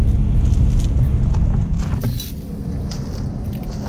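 Strong wind buffeting the microphone, a heavy low rumble that eases about two seconds in, with a few light clicks over it.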